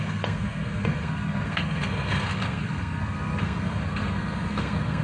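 A metal spoon clicking a few times against a plastic bowl while bait is stirred, over a low steady hum.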